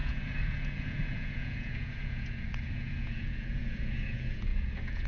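GAZ-66 truck's engine running steadily as the truck drives over rough ground, heard inside the cab, with a few light knocks from the body.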